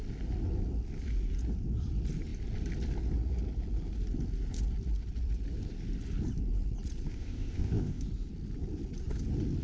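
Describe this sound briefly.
Mountain bike riding singletrack: wind rushing over the camera microphone and tyres rolling on dirt, with scattered clicks and rattles from the bike.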